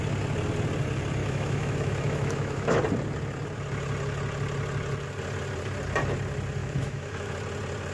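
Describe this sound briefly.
A few sharp metal clanks and knocks from the steel plow mount being handled.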